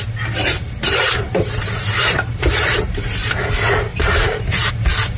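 Back of a metal spoon pressing and smoothing buttered Lotus biscuit crumbs into a metal cheesecake pan, a series of soft, gritty scraping strokes packing the base down. A light knock about a second in.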